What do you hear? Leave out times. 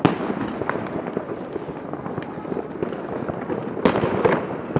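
Fireworks and rockets going off: many sharp bangs at irregular intervals over a continuous bed of distant crackling explosions.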